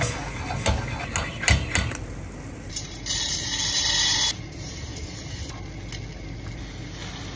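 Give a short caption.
Cooking sounds: a metal spoon stirring porcini broth in a steel pot, and hot broth poured from a steel jug into a pan of risotto rice.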